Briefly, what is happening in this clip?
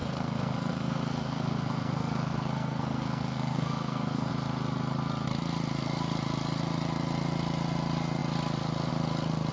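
Engine of a Vari two-wheel walk-behind tractor running steadily while it pulls a tine cultivator through loose garden soil.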